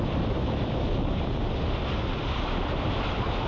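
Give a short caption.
Strong wind steadily buffeting an action camera's microphone, mixed with rushing water from a J/99 sailboat running fast downwind through rough seas.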